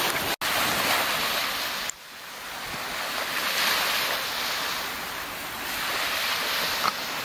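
Small waves breaking and washing up a pebbly shore, with wind buffeting the microphone. The sound cuts out for an instant under half a second in, then drops sharply about one and a half seconds in and builds back up.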